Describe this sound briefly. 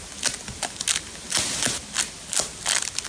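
Yellow floam (foam-bead slime) pressed and squeezed under fingers.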